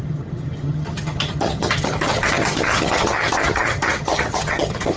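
A small audience clapping: the applause starts about one and a half seconds in, swells, and thins out near the end.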